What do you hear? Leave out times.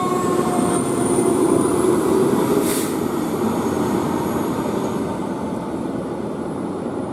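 Fire engine siren pulling out on an emergency call.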